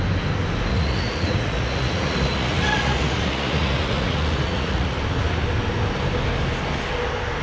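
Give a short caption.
Steady rushing rumble of wind and road noise on a bicycle-mounted action camera while riding, mixed with city traffic as a coach bus passes close alongside.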